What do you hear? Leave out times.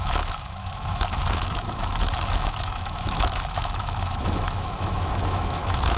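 Wind buffeting the microphone over the tyre and road noise of a cross bike being ridden on a paved road, with occasional knocks from bumps.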